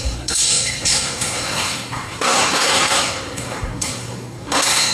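Steel torsion-spring winding bars clinking together with a short metallic ring, then an aluminum stepladder clattering and rattling as it is picked up and carried, once about two seconds in and again near the end.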